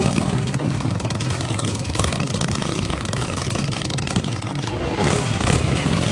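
Engines of several large touring motorcycles running as a group rides past, a steady low engine sound.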